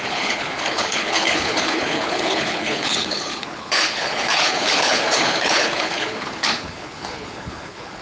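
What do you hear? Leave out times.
Plastic baby walker rolling on a hardwood floor: a continuous rattling rumble of its wheels that swells and fades as it moves.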